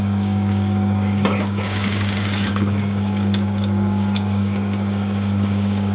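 Electric sewing machine running as lace is stitched onto a fabric sleeve, with a steady motor hum and a few short clicks.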